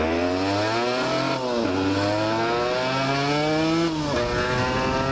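Aprilia RX 125 motorcycle engine accelerating through the gears: the pitch climbs, drops at a gear change about a second in and again about three and a half seconds in, then climbs again. Its blown-apart exhaust has been refitted, and it now runs at a normal level of noise.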